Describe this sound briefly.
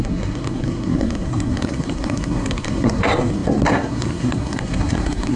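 Summer toboggan sled running along its steel track.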